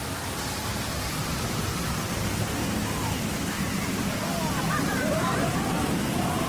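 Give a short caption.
Water from an artificial rock waterfall falling and splashing steadily.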